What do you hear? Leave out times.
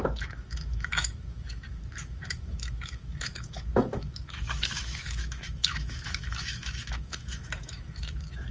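Gum chewing close to the microphone, quiet: a steady run of small wet clicks and smacks.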